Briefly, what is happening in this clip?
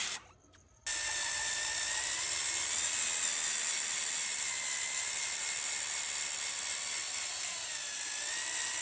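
Cordless drill spinning a foam polishing pad on car paint: a short blip.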